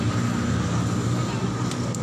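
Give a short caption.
A steady low engine hum, with street noise around it.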